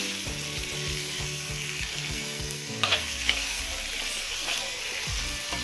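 Sliced onion, whole red bird's eye chilies and tomato sizzling in hot oil in a wok, stirred with a metal spatula that scrapes along the pan, with a few louder scrapes a little past halfway.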